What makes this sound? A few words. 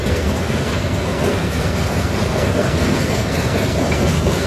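freight train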